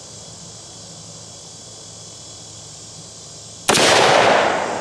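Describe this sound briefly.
Ruger Redhawk revolver firing .44 Magnum rounds.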